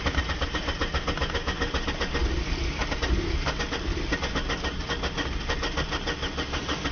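Saab's starter motor cranking the engine over and over without it catching, a steady rhythmic churn. The car is starved of fuel: the nearly empty tank's fuel has run to one side with the car parked on a slope, so the pump cannot pick it up.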